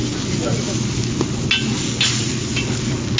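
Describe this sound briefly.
Egg bun kababs sizzling on a large flat iron griddle, with a metal spatula scraping and clicking against the hot iron in short irregular strokes as they are flipped and pressed. A steady low hum runs underneath.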